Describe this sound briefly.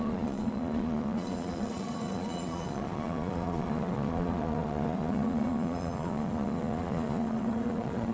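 Freight train running past, its locomotive drone steady.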